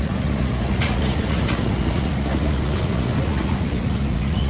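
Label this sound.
motorcycle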